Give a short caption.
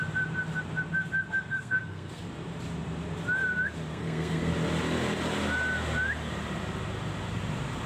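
Loud steady background noise with a low hum.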